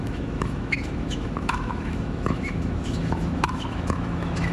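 Pickleball paddles striking the hollow plastic ball in a fast rally: a quick series of sharp pops, about two to three a second.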